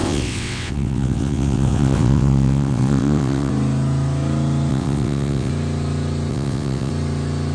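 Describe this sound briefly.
Turbocharged 5.3-litre V8 running rough and low.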